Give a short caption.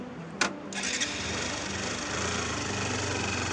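Motorcycle engine starting: a sharp click.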